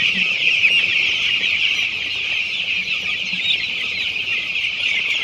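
A flock of six-day-old broiler chicks peeping continuously: many overlapping high chirps with no break.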